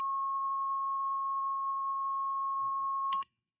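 A 1,000 Hz sine-wave test tone from a Pro Tools signal generator: one steady, pure pitch at constant level, cutting off suddenly near the end.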